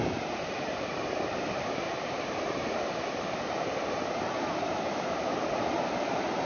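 Ocean surf: waves breaking offshore and foam washing up the sand, a steady rushing. Wind buffets the microphone briefly at the start.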